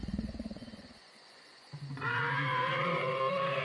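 Dinosaur roar sounds: a rough growl that fades away within the first second, then after a short pause a longer, steadier roar that runs to the end.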